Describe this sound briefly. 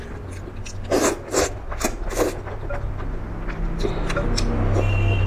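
Close-up eating sounds of a person chewing chicken feet.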